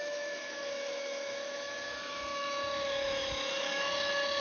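Handheld electric drill running steadily under load, its bit pressed into a thick, hard steel flat bar; a steady whine that grows a little louder toward the end. The steel is so hard that the bit is barely cutting through.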